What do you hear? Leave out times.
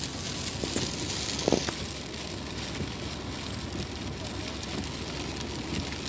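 Heavy rain falling on a moving car's roof and windscreen, heard from inside the cabin as a steady wash of noise along with tyre noise on the wet road.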